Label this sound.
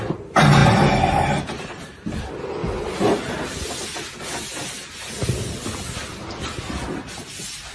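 room tone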